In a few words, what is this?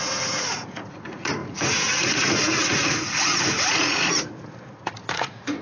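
cordless drill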